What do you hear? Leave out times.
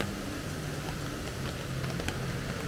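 River rapids rushing steadily over and between limestone rocks.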